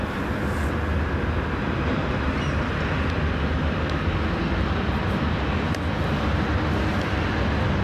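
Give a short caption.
Steady rumble of road traffic, with a constant low hum under an even wash of noise.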